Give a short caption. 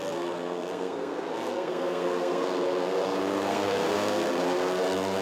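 Several tuned, fuel-injected 150 cc four-stroke underbone race motorcycles running hard on track, their engine notes rising and falling together as they rev, shift and back off for corners.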